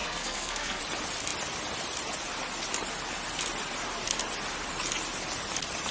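Steady rushing wind-and-motion noise on a 360 camera's microphone carried by a runner, with a faint tap about every three quarters of a second.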